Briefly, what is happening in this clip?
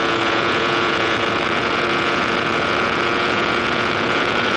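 An aircraft engine running steadily.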